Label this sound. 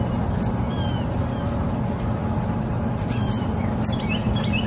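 bird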